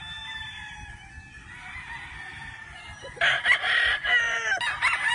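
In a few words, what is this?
rooster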